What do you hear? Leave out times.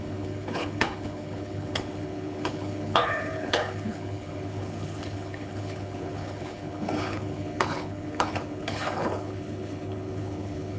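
A metal ladle stirs and scrapes a thick sauce in a frying pan, with irregular clicks and knocks of metal on the pan over the sauce's simmering sizzle and a steady low hum.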